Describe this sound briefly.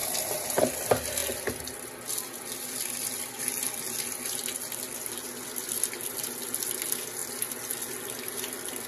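Brastemp Total 9 kg top-loading washing machine filling with water during its rinse.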